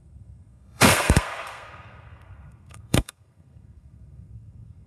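A single shot from a Ruger Single Six .22 LR revolver about half a second in, echoing off the surrounding woods. About two seconds later comes a short sharp click.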